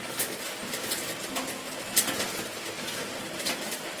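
A steady hiss with a few sharp clicks, and a bird calling faintly.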